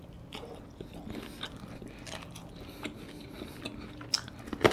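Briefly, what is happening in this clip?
Close-miked chewing and lip smacking as a man eats roasted chicken off the bone with his fingers: a run of small wet mouth clicks and smacks.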